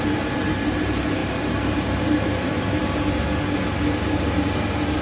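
Film slitter rewinder running: a steady, even machine whir with a constant hum, with no change in speed.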